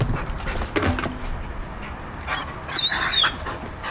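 Four-month-old German Shepherd puppy giving one short, high-pitched whine about three seconds in, the frustrated whining of a puppy that wants its toy but is unsure how to get it. Soft scuffs and knocks come from its paws on the rubber tyres.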